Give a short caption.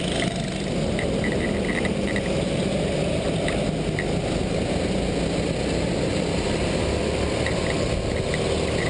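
Go-kart running at speed on a track, its engine note rising and falling through the corners, heard from the driver's seat under heavy wind noise.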